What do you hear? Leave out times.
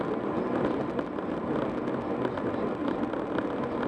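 Steady road noise of a car cruising at highway speed: an even rush of tyres on asphalt and passing air, with no distinct engine note and no separate events.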